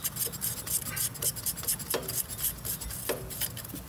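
Light metallic clicks and scraping as loosened nuts are turned off by hand at the friction drive wheel hub of a Snapper rear-engine mower, with two sharper clicks about two and three seconds in.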